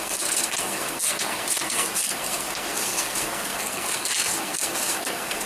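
Small scissors snipping faintly and irregularly through wool backed with Soft Fuse fusible, cutting out appliqué motifs; the snips come in loose clusters, the clearest about four seconds in.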